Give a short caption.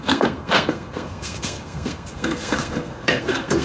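Hard plastic backrest cover of a Ski-Doo 1+1 seat being handled and pressed onto the backrest: irregular knocks, clicks and rubbing of plastic on plastic, with a few louder knocks.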